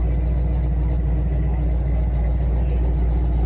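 Off-road tow truck's engine running steadily close by, with a deep low rumble.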